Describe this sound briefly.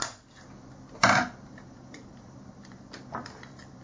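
Snap-fit plastic case of a small AC-DC wall adapter being forced apart by hand, cracking and clicking several times as the clips give way.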